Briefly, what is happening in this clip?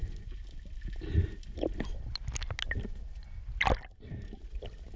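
Underwater water movement heard through a diver-mounted camera's housing: a steady low rumble with sloshing and gurgling, broken by scattered sharp clicks and knocks.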